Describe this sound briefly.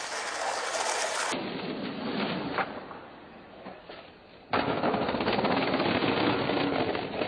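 Skateboard.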